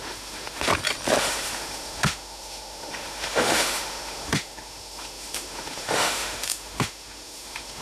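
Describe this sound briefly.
Hoe blade chopping into root-filled soil.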